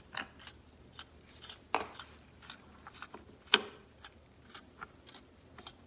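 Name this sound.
parking meter mechanism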